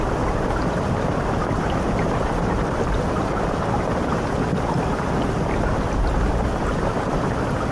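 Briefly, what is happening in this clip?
Shower head spraying water onto a shower tray: a steady rush of falling water with a low rumble underneath.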